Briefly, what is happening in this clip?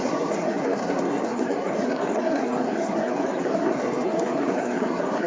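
A steady mechanical hum with a faint held tone, unchanging throughout.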